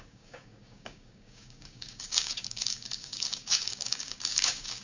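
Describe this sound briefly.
Trading cards clicking lightly as they are handled.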